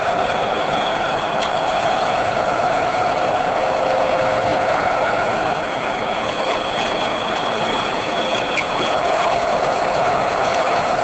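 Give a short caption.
Semi truck's diesel engine running steadily while pulling a loaded eight-axle oil tanker grossing about 145,000 lb, heard close from the hood.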